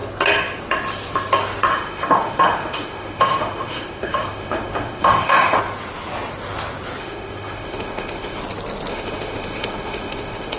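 Wooden spoon knocking and scraping against a ceramic plate and the pot's rim as chopped vegetables are pushed into a curry, about a dozen sharp taps with a short ring, the loudest about halfway through. After that, a soft steady crackle of the curry sauce simmering.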